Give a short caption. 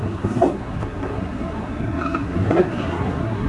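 Running sound inside a JR Kyushu 103 series electric multiple unit motor car (MoHa 103-1510) under way: a steady low rumble with a few short, sharp knocks.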